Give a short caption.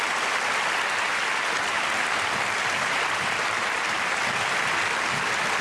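Concert audience applauding in a steady, unbroken round of clapping.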